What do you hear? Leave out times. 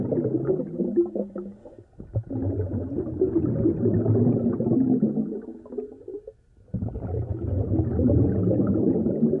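A scuba diver's exhaled air bubbling out of the regulator exhaust, heard underwater as a rumbling gurgle.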